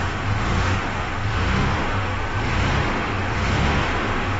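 Sinotruk HOWO truck's diesel engine idling steadily, heard from inside the cab.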